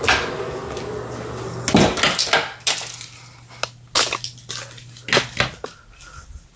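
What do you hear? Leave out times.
Rubbing, crackling and clicks of a handheld phone being handled as it is carried.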